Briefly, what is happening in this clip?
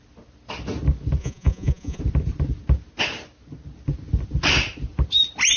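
Guinea pigs wheeking, the food-begging 'piggie alarm' set off by kitchen noise: a burst of loud, high squeals.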